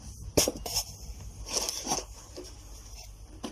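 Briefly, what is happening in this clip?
Handling noises as a sewing machine and its packaging are moved about: scattered light knocks and crinkles.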